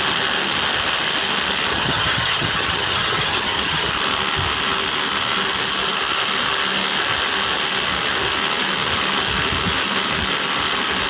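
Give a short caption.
Cartridge rotary tattoo machine running with a steady whir as its needle lines the skin.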